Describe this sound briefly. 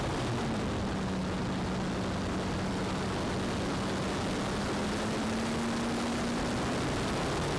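Heavy wind rush on the onboard microphone of an Extreme Flight Edge 540T 48" RC aerobatic plane in flight, with the motor and propeller tone rising and falling as the throttle changes.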